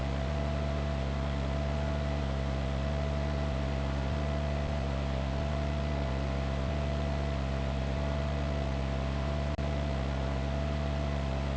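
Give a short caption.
Steady drone of a helicopter heard from on board: a low, pulsing throb with a constant whine above it and an even hiss, unchanging throughout.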